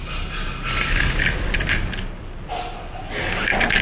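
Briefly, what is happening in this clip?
Sketch pen scratching on paper in quick colouring strokes, heard as two bursts of sharp, scratchy clicks.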